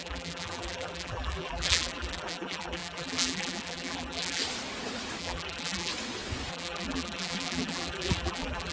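Footsteps crunching and rustling in dry fallen leaves, a few short crunches a second or so apart, over a steady outdoor background hiss, with one sharp soft knock near the end.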